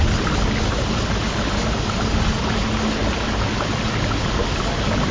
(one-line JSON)
{"title": "東河村, Donghe Township - streams and Cicadas", "date": "2014-09-06 17:09:00", "description": "The sound of water streams, Cicadas sound\nZoom H2n MS +XY", "latitude": "22.96", "longitude": "121.29", "altitude": "44", "timezone": "Asia/Taipei"}